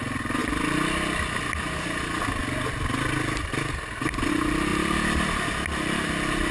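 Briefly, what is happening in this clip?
Dirt bike engine running under load on a rough trail, its revs rising and falling as the rider works the throttle, with scattered sharp knocks and clatter from the bike jolting over ruts and roots.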